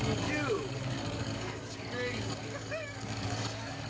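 Bare subwoofer playing a steady low bass tone while cornstarch-and-water slurry jumps on its cone under poking fingers.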